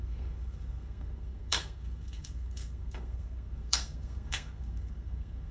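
A large wafer communion host being broken by hand at the fraction: a series of short, sharp snaps, the loudest about one and a half seconds in and again about two seconds later, over a steady low room hum.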